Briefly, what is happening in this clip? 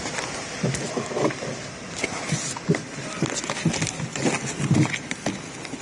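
Water dripping and pattering in irregular drops from the leaking roof-membrane drain of a Porsche Boxster 986.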